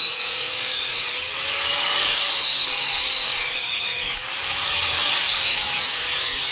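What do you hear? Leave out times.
Angle grinder grinding a spring-steel kukri blade made from a leaf spring: a steady grinding noise over a motor whine that rises and falls in pitch, with a few brief dips in loudness.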